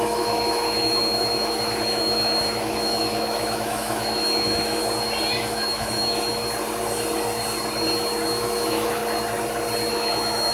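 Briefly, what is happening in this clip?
Vacuum cleaner running steadily, a constant hum with a high whine over the rush of air, its hose and brush attachment being drawn over a cat's fur.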